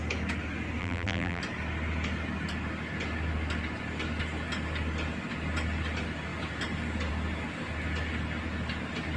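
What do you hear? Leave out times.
Fishing boat's inboard engine running steadily under way, heard from on board.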